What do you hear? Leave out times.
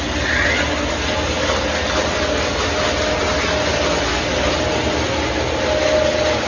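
O gauge three-rail model trains running on the layout, giving a steady mechanical whir of the motors and a clatter of wheels on the rails.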